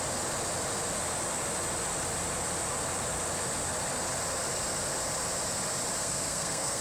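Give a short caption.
Single-engine propeller plane's engine and propeller running steadily, heard from inside the cockpit on the landing approach, with a steady high whine above the engine noise.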